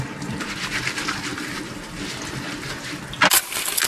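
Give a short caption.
Water from a kitchen mixer tap running into a sink and splashing over carbon-fibre parts as they are rinsed and wiped with a cloth.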